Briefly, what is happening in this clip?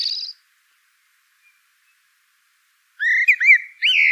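A songbird singing two short phrases of quick whistled notes and trills.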